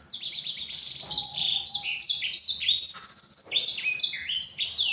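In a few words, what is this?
songbird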